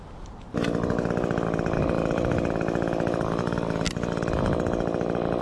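Chainsaw running at a steady speed, starting abruptly about half a second in and cutting off just before the end.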